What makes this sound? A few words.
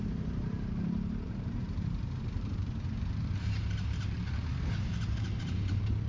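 motorcycle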